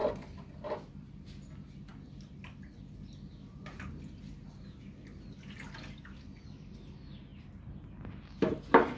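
Short knocks at irregular intervals over a quiet background, the loudest three in quick succession near the end.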